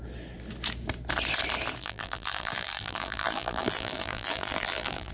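Upper Deck AEW trading card foil pack being torn open, its wrapper crinkling and crackling. After about a second of quiet there are a few sharp clicks, then steady crinkling for about four seconds.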